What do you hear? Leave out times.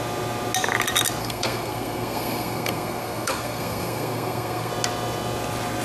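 Sharp metallic clicks and clinks from hands working the caster base of a mobile ADAS calibration stand.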